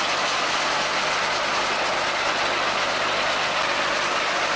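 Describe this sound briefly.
Tractor-drawn round baler running at work close by: a loud, steady, even mechanical noise with no changes.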